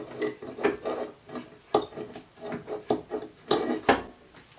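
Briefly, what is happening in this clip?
Small metal machine vise being slid, turned and set down on a drill press's metal table: a series of clanks and scrapes, about a dozen knocks, some ringing briefly.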